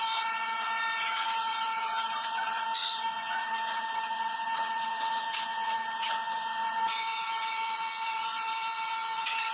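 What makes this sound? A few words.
ruler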